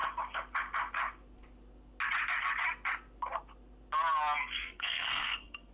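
Muffled, narrow-band speech in three short spells, thin as if heard through a telephone or a small speaker, over a steady low hum.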